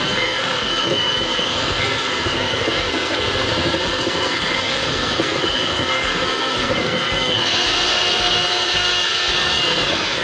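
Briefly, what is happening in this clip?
Electric hand mixer running with its beaters in room-temperature butter, creaming it in a stainless steel bowl: a steady motor whine.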